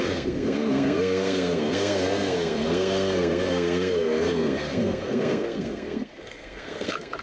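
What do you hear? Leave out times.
Dirt bike engine revving hard under load on a steep rocky climb.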